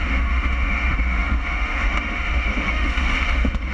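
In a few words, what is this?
mountain bike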